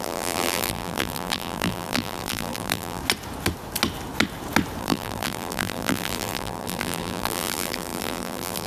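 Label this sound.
hatchet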